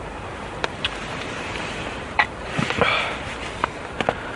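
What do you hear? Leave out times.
Coffee being sipped from a steel camping mug.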